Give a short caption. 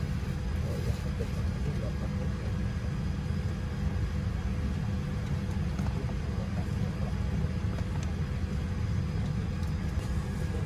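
Steady low rumble of cabin noise inside a Boeing 787-8 airliner, with a few faint clicks.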